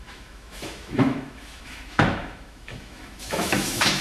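Paper sheets and a round white plastic container being handled on a table. Two sharp knocks come about one and two seconds in, then papers rustle near the end.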